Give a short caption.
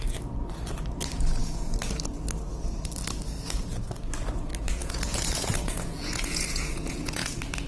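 Dry, papery onion skin crinkling and tearing as fingers peel it off the bulb, in a run of sharp little crackles close to the microphone.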